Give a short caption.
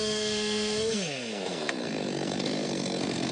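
Stihl two-stroke chainsaw held at full throttle, cutting through a log with a freshly sharpened chain: a steady high-pitched engine note.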